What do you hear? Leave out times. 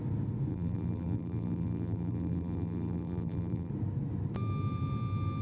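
Jet airliner cabin noise heard from a window seat: a steady low rumble of engines and airflow.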